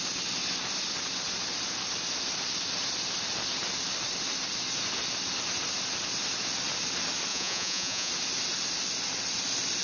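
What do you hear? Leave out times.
CNC plasma torch cutting steel plate with a steady, loud hiss.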